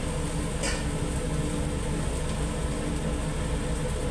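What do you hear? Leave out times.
A metal ladle scraping and knocking against a wok as fried rice is stir-fried and tossed, with many irregular clinks and scrapes.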